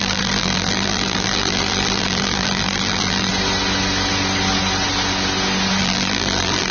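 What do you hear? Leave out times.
Electric hand drill running steadily at an even pitch, boring into a wooden door panel with a 9.5 mm Miranda HSS metal-and-wood bit. The bit is cutting slowly and heating up without getting through the wood.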